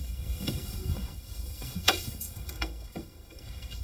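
Footsteps and small knocks of a phone being carried while walking, over a steady low rumble of wind on the microphone; the sharpest knock comes about two seconds in.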